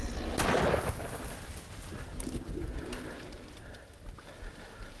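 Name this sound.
rifle shot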